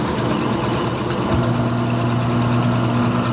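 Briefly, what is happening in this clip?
Panasonic NA-F180P7T top-load washing machine running its cycle with a king-size comforter inside.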